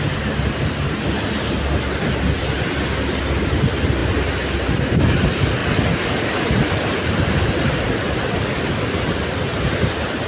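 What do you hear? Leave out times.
Rough sea surf breaking and washing over the rocks along a seawall in a steady rush, with wind buffeting the microphone in a few low gusts.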